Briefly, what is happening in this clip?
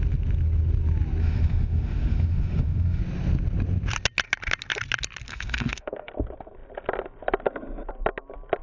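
Speedboat's outboard motor running at speed.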